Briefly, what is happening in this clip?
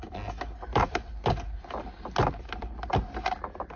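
Irregular clicks and knocks of a hand working at a screw behind the plastic dashboard trim of a van, with plastic parts rattling and tapping.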